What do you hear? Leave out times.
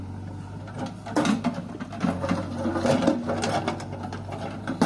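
JCB 3DX backhoe loader's diesel engine running with a steady hum while its backhoe bucket works a pile of large rocks, with repeated knocks and clatter of stone and steel throughout.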